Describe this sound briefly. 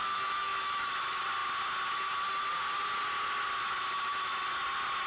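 Syma X8W quadcopter's four motors and propellers whining steadily at a high pitch as it descends, picked up close by its onboard camera.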